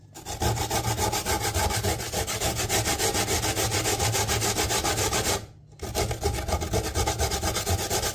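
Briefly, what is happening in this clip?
Coconut being grated by hand on a metal box grater.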